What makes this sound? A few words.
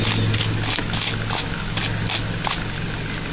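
handling noise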